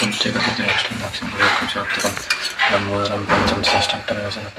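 Small metal puja vessels, a silver cup and spoon, clinking against a silver plate, with a sharp clink right at the start and lighter clinks after it. A voice talks in the background.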